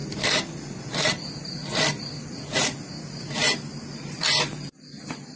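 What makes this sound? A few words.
hand file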